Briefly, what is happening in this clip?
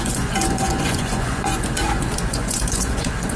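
Black slotted spatula stirring oats simmering in water, sugar and egg in a dark pan: repeated scrapes and light taps against the pan over a faint sizzle.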